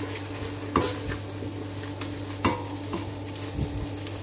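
A wooden spoon stirring flour into melted butter in a stainless-steel saucepan to make a roux, with a few sharp knocks of the spoon against the pan. A steady low hum runs underneath.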